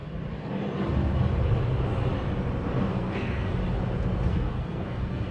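Steady low rumble of wind buffeting and handling noise on the camera microphone, rising about a second in as the camera is carried out of the cabin.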